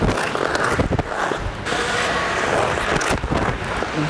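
Ice hockey skate blades scraping and carving on the ice in a backward crossover start. A few sharp pushes come in the first two seconds: the C-cut, the crossover and the outside edge kick. Then there is a steadier hiss of the blades gliding backward.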